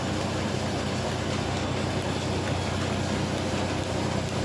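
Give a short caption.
Electric flour mill running steadily while grinding, a constant hum under a dense rushing noise.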